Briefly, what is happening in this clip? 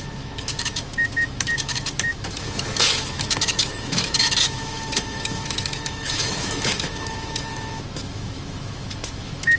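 Convenience-store ambience: a steady low hum with clicks and rustles of goods being handled.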